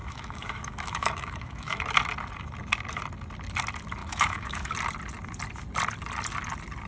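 Boiled pork intestines being turned by hand and chopsticks in a bowl of ice water: water sloshing and splashing, with ice cubes knocking together in quick, irregular bouts.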